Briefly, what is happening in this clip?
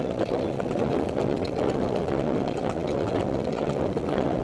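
Horse hooves clip-clopping on a dirt trail, heard from the saddle, with scattered sharp hoof strikes over a steady rushing noise.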